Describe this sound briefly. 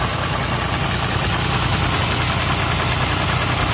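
Mercedes-Benz Sprinter turbo-diesel engine idling steadily, heard up close in the open engine bay.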